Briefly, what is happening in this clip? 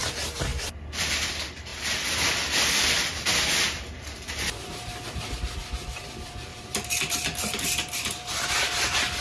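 Rubbing and rustling of a floor sheet being laid out and smoothed by hand, in long stretches with brief pauses.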